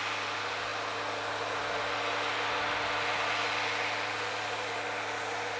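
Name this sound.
tractor engine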